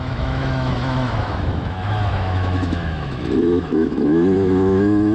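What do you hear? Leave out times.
Yamaha YZ125's single-cylinder two-stroke dirt-bike engine being ridden hard, its pitch climbing and falling over and over as the throttle is opened and closed.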